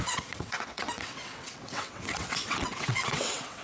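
Handling noise from a laptop being gripped and moved: an irregular run of clicks and knocks, with a sharper knock about a second in and another cluster a little before the end.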